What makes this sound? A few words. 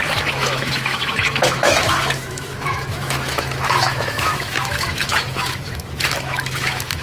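water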